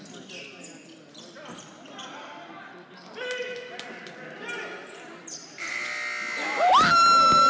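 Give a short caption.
Basketball dribbling and players' and fans' voices in a gym.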